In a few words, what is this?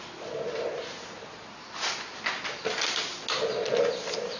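paper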